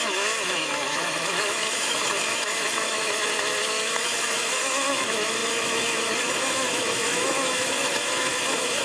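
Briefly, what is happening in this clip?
Sped-up sound of an off-road vehicle's engine heard from inside the cab, driving a rough track. The speed-up makes it high and buzzy.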